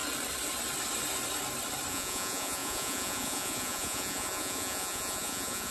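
Kohler Kingston commercial toilet flushing with a flushometer valve: a loud, steady rush of water pouring through the bowl and down the drain.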